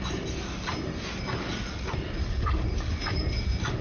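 Milk streams from hand-milking a Gir cow squirting into a steel bucket in short, irregular spurts, about three a second, over a low rumble.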